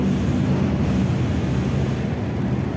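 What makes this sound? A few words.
machine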